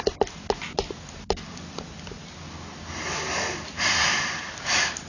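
A quick run of sharp clicks and taps in the first second and a half, as the camera is handled and moved, then three breathy sniffs close to the microphone.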